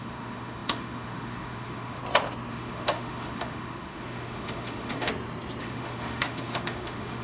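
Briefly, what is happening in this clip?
Scattered light metallic clicks of a small hand screwdriver turning stainless steel screws into an aluminium door sill plate, over a faint steady hum.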